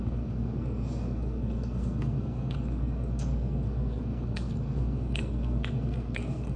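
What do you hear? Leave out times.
A man biting into and chewing a slice of microwaved cheese pizza: irregular wet mouth clicks and smacks over a steady low hum.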